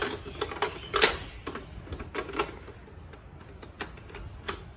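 Hard plastic clicks and knocks of a Bruder toy garbage truck's rear bin lifter and a toy wheelie bin being fitted together and worked by hand: a quick, uneven run of clicks, then two single clicks near the end.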